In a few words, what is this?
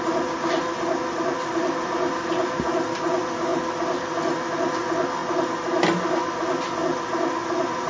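valve seat cutter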